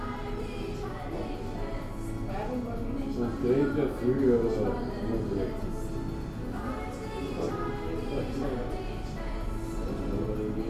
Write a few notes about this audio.
hilde's treff, rudolfstr. 24, 4040 linz